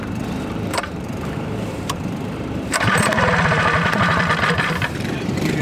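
A minibike's small pull-start engine being cranked on its recoil cord. About halfway through it turns over in a rapid, louder stretch lasting about two seconds, while another small engine runs steadily underneath.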